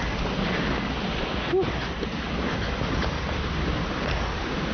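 Steady wind and rain noise buffeting the camera's microphone, with one short pitched squeak a little under two seconds in.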